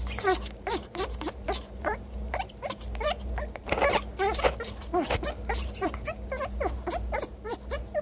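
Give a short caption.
African grey parrot making her soft contented sound: a busy string of rapid clicks mixed with short squeaky calls that slide up or down.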